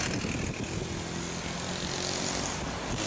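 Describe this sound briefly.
Steady engine and road noise of a moving vehicle, heard from inside the cab.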